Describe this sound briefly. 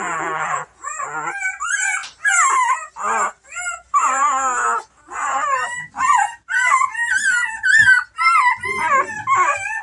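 Newborn Bernese Mountain Dog puppy crying: an unbroken string of short, high-pitched squeals and whimpers that rise and fall in pitch, one after another.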